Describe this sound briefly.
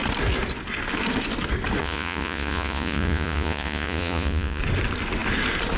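Mountain bike descending a dirt and rock trail: tyres rolling over the ground with frequent rattles and knocks from the bike, under heavy wind rumble on the camera's microphone.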